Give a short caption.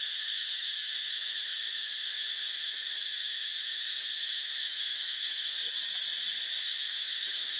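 Steady, high-pitched drone of insects buzzing in the trees.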